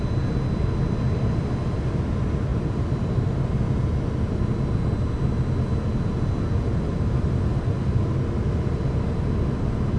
Yonge St, Toronto, ON, Canada - Yonge street crossing / stranded train
Yonge street crossing with two stranded trains.
Uši Pro + ZoomH6
Ontario, Canada, 28 November 2021, 08:25